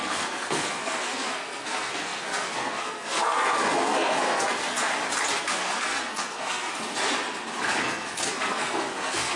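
Bowling alley background: balls rolling and pins clattering, with scattered knocks and a loud burst of noise lasting about a second, starting about three seconds in.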